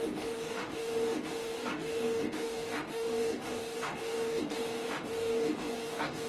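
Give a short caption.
Canon PIXMA MG2551S inkjet printer printing its print head alignment pattern.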